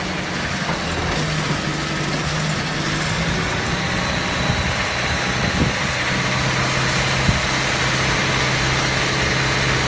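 Engine of a three-wheeled truck-mounted forklift running steadily while its hydraulics raise the forks and mast. A high steady whine joins the engine about halfway through.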